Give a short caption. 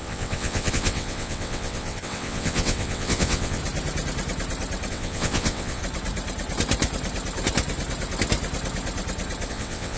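A small engine chugs into life.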